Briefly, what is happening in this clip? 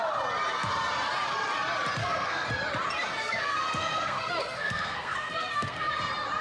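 Many children's voices shouting and calling out over each other in a large echoing gym, with a basketball bouncing on the hardwood court in irregular thuds.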